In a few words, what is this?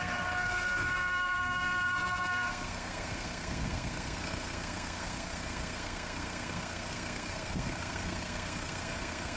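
railcar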